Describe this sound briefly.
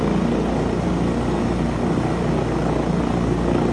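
Air ambulance helicopter flying low.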